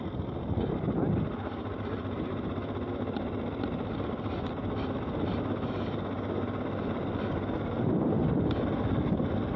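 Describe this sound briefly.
Stels 800D quad bike's engine running while the quad is ridden, with wind noise on the microphone.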